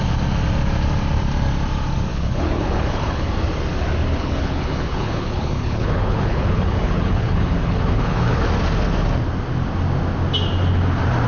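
Street traffic noise: motorbike and car engines make a steady low rumble. A short high-pitched beep comes near the end.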